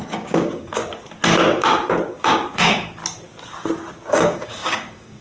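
Kitchen knives being handled in their boxed set: about a dozen irregular knocks and clicks as blades and handles are set down into, and picked up from, the case, some with a brief ring.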